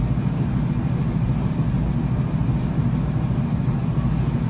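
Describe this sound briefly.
Steady low rumble of background room noise, unchanging throughout.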